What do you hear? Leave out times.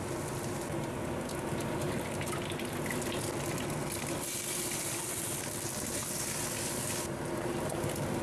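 Food frying in a smoking-hot wok.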